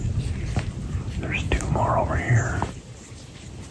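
A person whispering faintly for about a second, from about one and a half seconds in, over a low rumble of handling and wind noise.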